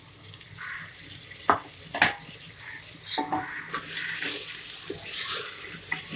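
Ground coconut paste going into a metal pressure cooker, with two sharp knocks about one and a half seconds in. This is followed by a wooden spatula stirring and scraping through the vegetables against the pot.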